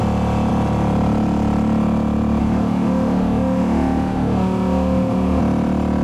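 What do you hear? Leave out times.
Small outboard motor pushing an inflatable dinghy at a steady speed, its engine note holding even throughout. The propeller, whose slipping hub rubber has been patched with a rivet, is gripping and driving the boat.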